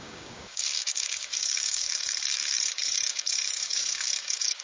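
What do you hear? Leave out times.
A hand tool scraping plastic from the edge of a sump-pan gasket's moulded windage tray, notching it where it fouls the studs.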